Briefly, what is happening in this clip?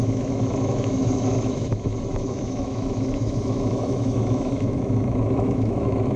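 Steady rumble of wind on a handlebar-mounted action camera, mixed with bicycle tyres rolling on asphalt while riding.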